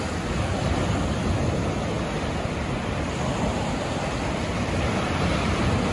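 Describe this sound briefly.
Black Sea surf.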